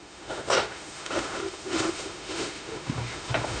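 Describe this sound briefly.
Scattered handling noises.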